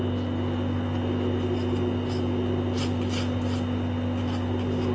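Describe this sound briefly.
A spoon scraping gel out of a fresh aloe vera leaf: faint, soft scraping with a few light ticks, over a steady low hum.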